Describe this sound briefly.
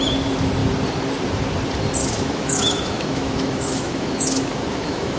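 Long-tailed tits calling: short, thin, very high notes come a few at a time, scattered irregularly, with an occasional lower short note. A faint steady low hum lies underneath.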